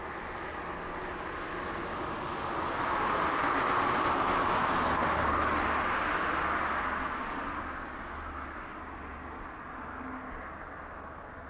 Crete, Chersonisos, in front of hotel - transformer whispers
gentle snaps and sparks of a transformer and a night cricket. unable to get a clean recording even at 4 in the morning. a car entered the sound scape.